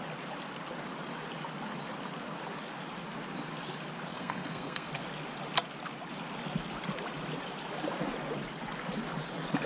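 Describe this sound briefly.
Small stream running over its bed: a soft, steady rush of water.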